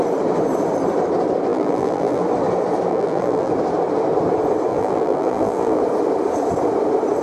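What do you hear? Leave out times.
Steam-hauled train of Ab608 running along the track: a steady, unbroken rumble of the moving train.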